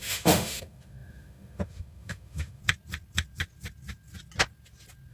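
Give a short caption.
Kitchen knife slicing a peeled kiwi on a plastic cutting board.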